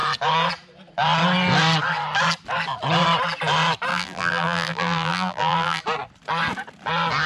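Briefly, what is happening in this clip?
A flock of domestic geese honking, many loud overlapping honks in quick succession with a few brief lulls.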